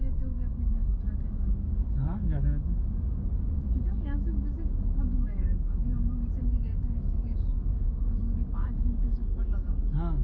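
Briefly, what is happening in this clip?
Steady low rumble of a car's engine and tyres heard from inside the cabin while driving, with a few brief snatches of quiet talk.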